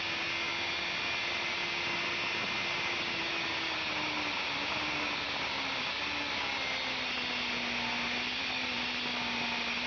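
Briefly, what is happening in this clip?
BMW S1000RR's inline-four engine running hard at high revs on track, under heavy wind rush on the onboard camera's microphone.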